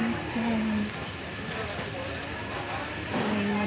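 Background chatter of a busy market crowd. Nearby voices are heard briefly near the start and again near the end, over a steady hum of crowd noise.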